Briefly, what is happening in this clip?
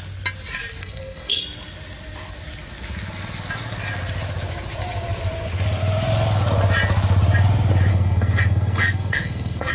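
A steel spoon scrapes and clicks against a black iron tawa as fried onion and green chilli are scraped up, over a light sizzle of frying in ghee.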